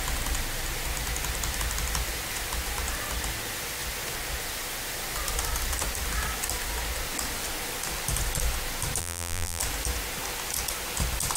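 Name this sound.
computer keyboard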